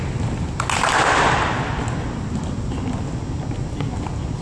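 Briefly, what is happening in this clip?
A group of people stepping and stomping on a wooden gym floor.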